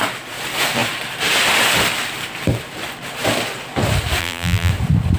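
Plastic parcel wrapping crinkling and crackling as it is cut with scissors and then pulled open by hand, with dull low thumps from handling the package from about three and a half seconds in.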